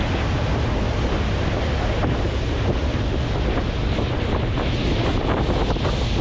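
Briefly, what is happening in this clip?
Wind buffeting the microphone over a steady rush of water and deep noise from a ferry under way at sea.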